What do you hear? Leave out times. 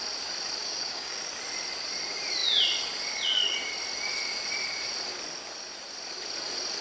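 Steady high-pitched chorus of forest insects, pulsing rapidly without a break.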